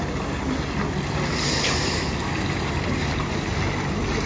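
Wind buffeting the microphone: a steady low rumble under a rushing hiss, which swells briefly about two seconds in.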